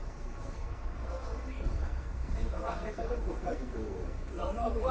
via Calderai, Palermo (romanlux)
Via Calderai è la via dei fabbri e dei pentolai a Palermo. (EDIROL R-09HR)
SIC, Italia